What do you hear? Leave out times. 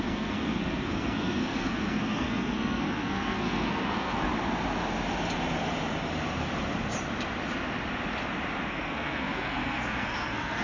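Boeing 777-200LR's GE90 turbofan engines running as the airliner rolls out along a wet runway after landing: a loud, steady jet rush.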